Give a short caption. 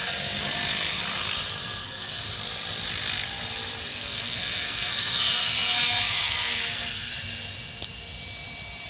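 KDS 700-size electric radio-controlled helicopter flying, its motor, gear whine and rotor blades running steadily.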